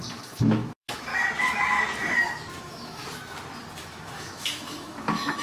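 A rooster crowing once, a long held call starting just over a second in, followed by a couple of sharp metallic clicks near the end.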